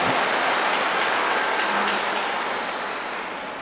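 A large congregation applauding, the clapping dying away gradually toward the end.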